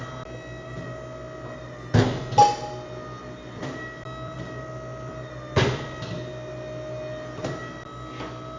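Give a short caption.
An ironworker's motor runs with a steady hum while its flat-bar shear cuts steel bar into short pieces.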